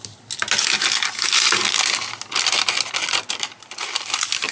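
Scissors cutting through a thin, crinkly sheet of paper as it is handled. The crackling is dense for a couple of seconds, then thins to scattered crinkles.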